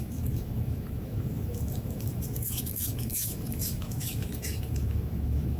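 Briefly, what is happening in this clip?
Yorkshire terrier puppy chewing small pieces of apple.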